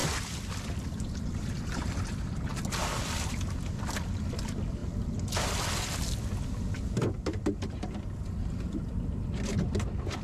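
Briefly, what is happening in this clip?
Small fishing boat on the water.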